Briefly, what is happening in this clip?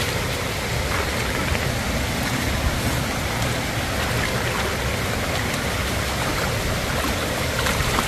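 Wind buffeting a phone microphone as a steady low rumble, with occasional rustles and crunches from feet on dry leaves and stones.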